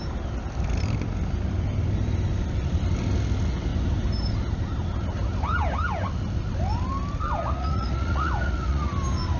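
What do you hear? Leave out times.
Police motorcycle engines running together in a riding formation, a steady low rumble.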